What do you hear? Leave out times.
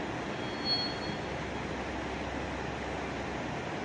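JR Shikoku KiHa 47 diesel railcar pulling in alongside the platform.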